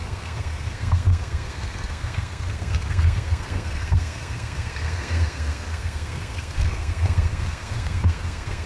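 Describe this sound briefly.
Wind buffeting the microphone in gusts, a constant low rumble with sharp spikes, over choppy water splashing against a kayak's hull, with a few brief hissy splashes.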